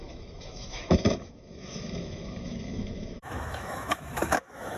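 Skateboard tricks on smooth pavement: a sharp crack of the board popping at the start, two loud clacks of the board landing about a second in, then the low rumble of the wheels rolling. More sharp board cracks come near the end.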